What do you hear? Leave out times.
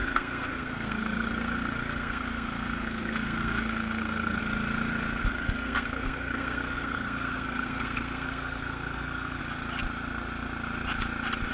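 Allis-Chalmers HB-112 garden tractor's engine running steadily while powering a 48-inch Sweepster rotary broom that sweeps snow.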